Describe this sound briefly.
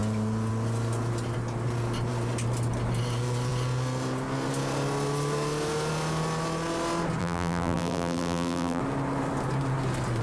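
Rally car's engine heard from inside the cabin, driven hard on a special stage.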